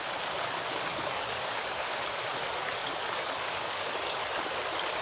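Shallow forest stream flowing, a steady even rush of water, with a thin steady high-pitched tone above it.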